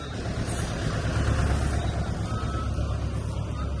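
Street traffic: steady low engine rumble of motor vehicles passing on the road, swelling and easing slightly.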